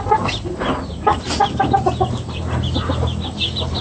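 Rhode Island Red chickens clucking: short, quick clucks in two runs in the first half, then fainter high chirps.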